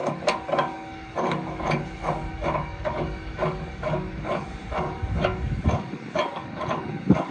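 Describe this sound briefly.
Steel screw-pin shackle being fitted to a backhoe's lifting point, its threaded pin screwed in by hand.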